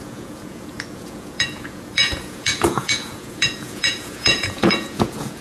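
Stainless steel baby bowl struck over and over, about a dozen sharp clinks, each ringing briefly. They come irregularly, roughly two a second, starting about one and a half seconds in.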